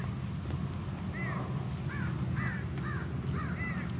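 A bird calling repeatedly: short, arching calls a few times a second, over a steady low rumble.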